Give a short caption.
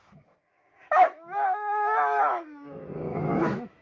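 Two dogs fighting at close quarters: a rapid tangle of snarls and yelps, two sharp cries.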